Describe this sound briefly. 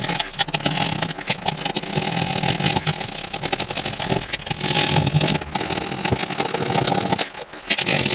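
Close-up handling noise of hands working plastic trim parts and wiring connectors at a car's steering column.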